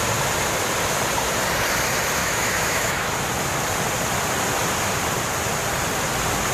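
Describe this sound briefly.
Falling water of a waterfall and a cascade over a small stone weir: a steady, loud rush.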